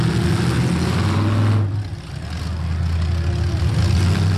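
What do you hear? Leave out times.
Several V8 demolition-derby cars' engines running loud and revving, rising and falling in pitch as the cars drive around the arena.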